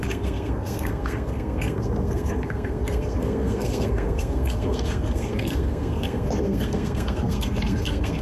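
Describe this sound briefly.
A small grooming brush scratching through a dog's fur at its paws.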